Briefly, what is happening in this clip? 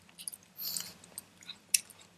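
Pug's mouth and nose noises: scattered small wet clicks of lip-smacking.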